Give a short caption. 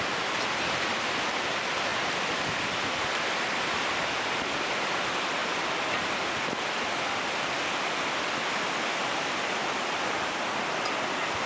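Heavy storm surf breaking on the beach, with strong wind buffeting the microphone, making one steady loud rush of noise.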